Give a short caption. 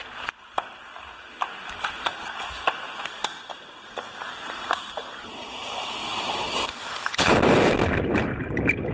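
Muffled gurgling and bubbling of water with short knocks and pops, picked up by a camera held underwater.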